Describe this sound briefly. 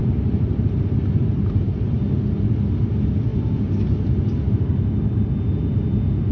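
Steady low cabin drone of a turboprop airliner in level flight, from its engines and propellers.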